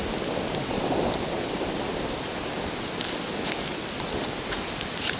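Wind buffeting the camera's microphone: a steady low rumble, with a few faint ticks in the second half.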